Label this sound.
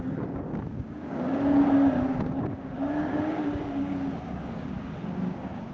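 4x4 engine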